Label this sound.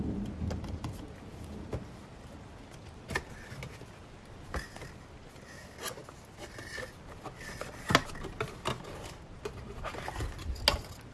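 paper handling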